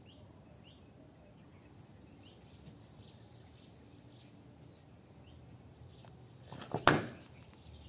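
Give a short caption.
Insects trilling steadily and shrilly in the background.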